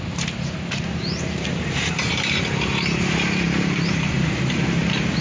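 A rag rubbing and scrubbing along a chrome motorcycle exhaust header pipe, growing louder in the middle. Several sharp metal clinks and knocks come through as the pipe shifts, over a steady low hum.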